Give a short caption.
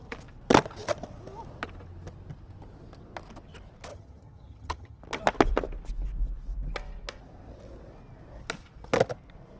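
Skateboards doing flip tricks on flat concrete: sharp wooden clacks of the tail popping and the deck and wheels slapping down on landing.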